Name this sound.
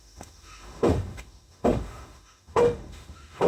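hand tool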